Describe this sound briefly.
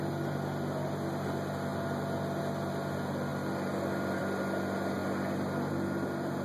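A B-17 Flying Fortress's four Wright R-1820 Cyclone radial engines and propellers in cruise flight, heard from inside the bomber's nose as a loud, steady drone of several held tones over a rushing noise.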